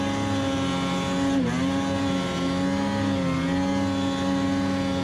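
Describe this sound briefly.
Naturally aspirated Ski-Doo Summit 850's two-stroke twin engine pulling at wide-open throttle up a long climb in deep snow. It holds a steady high pitch.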